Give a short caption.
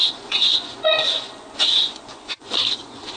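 A wooden-handled hand tool scraping and chopping at dry, grassy soil in a series of irregular scratchy strokes.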